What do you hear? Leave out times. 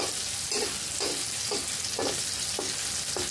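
Rice and green chillies sizzling in a metal wok while a metal spatula scrapes and knocks against the pan in quick stirring strokes.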